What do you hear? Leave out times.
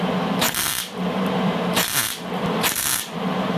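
Welder laying short tack welds on the steel tab of a dipstick tube.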